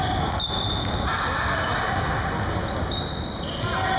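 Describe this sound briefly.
Indoor basketball game on a hardwood gym floor: a ball dribbling and players talking and calling out, echoing in the large hall.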